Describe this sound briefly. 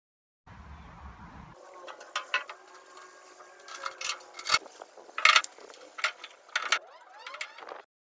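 Outdoor ambience with birds calling: a high chirp repeated many times over lower gliding calls.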